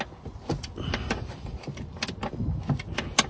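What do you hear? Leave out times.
Irregular sharp metallic clicks and light clanks of a hand tool working at a seatbelt anchor bolt, over a low rustle of handling.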